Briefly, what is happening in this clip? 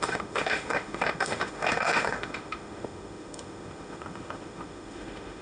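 Clear plastic pump bottle being handled on a stone countertop: a sharp knock.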